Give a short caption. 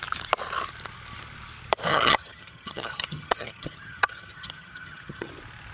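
Pouring a thin wheat-porridge slurry from a clay bowl into a clay pot: irregular clicks and knocks of the bowl and a wooden spoon against the clay.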